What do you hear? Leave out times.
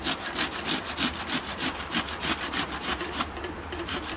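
Peeled onion rubbed up and down a stainless steel box grater: runs of quick rasping strokes broken by short pauses.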